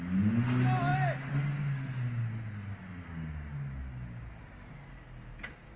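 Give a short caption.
Small hatchback's petrol engine revved hard in repeated surges, its pitch rising and falling, while the car strains at low speed.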